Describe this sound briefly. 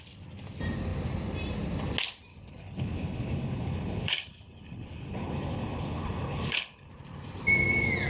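Baseball bat hitting tossed balls in batting practice.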